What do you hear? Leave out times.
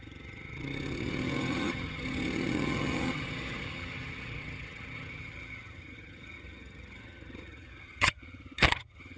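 Honda XR600R's big single-cylinder four-stroke engine revving up and falling back over and over as the dirt bike is ridden.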